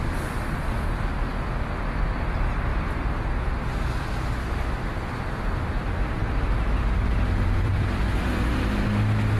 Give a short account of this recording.
At the roadside, Trains traveling through, traffic sound, Birds